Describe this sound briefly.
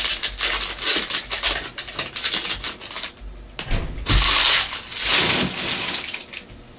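Foil trading-card pack wrapper crinkling and rustling in irregular bursts as it is torn open and handled.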